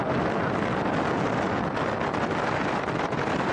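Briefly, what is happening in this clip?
Steady wind rush buffeting the microphone of a vehicle moving along a road, an even, unbroken roar with no distinct engine note.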